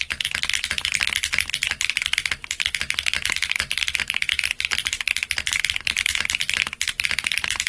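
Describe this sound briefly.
Continuous typing on an Arc60 60% mechanical keyboard, a rapid stream of key clacks.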